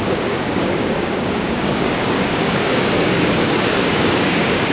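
Waterfall on the Yellowstone River heard from close above: a steady, loud rush of falling and churning white water.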